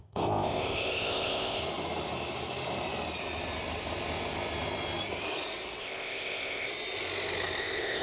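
A power tool cutting or shaping a piece of wood: it starts abruptly about half a second in and runs without a break, a faint motor tone under the noise of the wood being worked.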